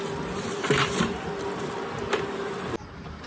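A steady buzzing hum with a sharp knock about half a second in and a couple of faint clicks; the hum cuts off suddenly near the end.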